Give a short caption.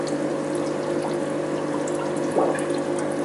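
Aquarium water trickling and splashing steadily, with a few small drips, over a steady low hum.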